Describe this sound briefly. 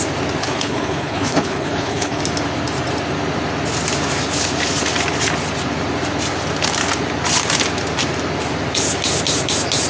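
Airbrush spraying paint in on-off bursts of hiss.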